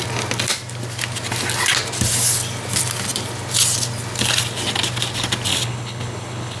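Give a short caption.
Backing liner being picked up with a pointed tool and peeled off double-sided adhesive strip on cardstock: scattered short scratches, clicks and brief peeling rips, with paper handled between them. A steady low hum runs underneath.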